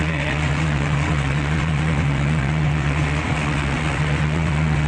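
Steady low machinery hum, an even drone that does not change.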